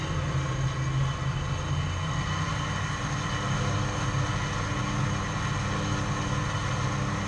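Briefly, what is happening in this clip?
Vehicle winch reeling in its line under load: a steady mechanical whine with engine noise underneath.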